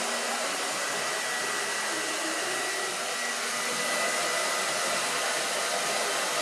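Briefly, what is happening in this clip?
Hair dryer running steadily.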